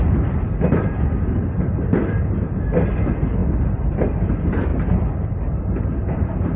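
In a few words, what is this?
train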